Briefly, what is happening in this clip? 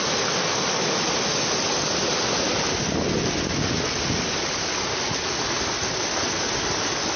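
Swollen floodwater rushing through a sluice in a brick-walled channel and along a stream in spate, a loud steady rush of water.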